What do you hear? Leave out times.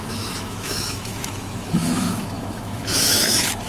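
Paper burger wrapper rustling and crinkling in short bursts.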